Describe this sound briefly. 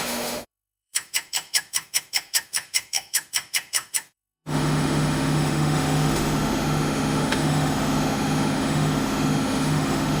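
Steady hum of a running kitchen oven with a few clicks and knocks.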